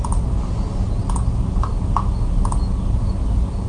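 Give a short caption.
Computer mouse clicking: about eight single clicks at uneven intervals, over a steady low hum.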